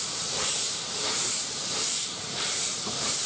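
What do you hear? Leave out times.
Narrow-gauge steam locomotive working a passenger train away.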